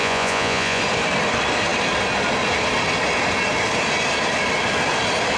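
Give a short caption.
Empty coal hopper cars rolling past, a steady rumble and clatter of steel wheels on the rails with a faint steady squeal.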